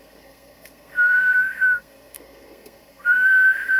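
A person whistling one steady note in short blasts into the transmitter microphone to drive the Yaesu FL-2100B linear amplifier for an output power test: one whistle about a second in, another starting near the end, over a faint steady hum.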